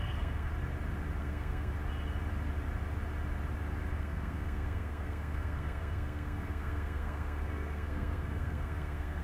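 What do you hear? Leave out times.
Steady low hum with a constant hiss over it, unchanging throughout.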